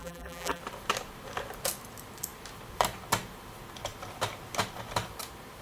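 Light, irregular clicks and taps of a small screwdriver and loose screws against a laptop's plastic bottom case as the case screws are taken out one by one.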